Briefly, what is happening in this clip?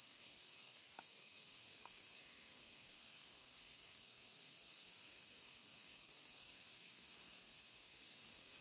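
Steady, high-pitched chorus of summer insects, an unbroken shrill hiss that holds an even level throughout.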